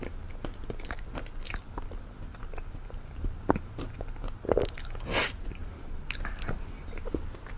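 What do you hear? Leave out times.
Close-miked chewing and wet mouth clicks of a person eating soft, sticky chocolate lava cake with a jam filling: irregular short clicks throughout.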